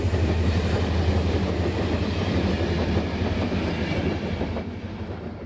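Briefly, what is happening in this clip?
Passenger coaches rolling past at speed, their wheels clattering over the rail joints.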